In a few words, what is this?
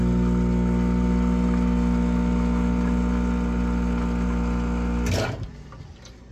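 espresso machine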